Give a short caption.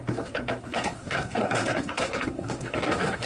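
Irregular small clicks, taps and scrapes of hands and a screwdriver working a screw into the wing of an X-Fly Twin Otter foam RC plane to hold it to the fuselage.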